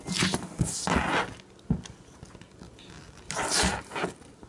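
Colored pencil scratching on lined notebook paper in quick strokes: a burst of scribbling near the start, a short stroke around two seconds, and another burst past the middle.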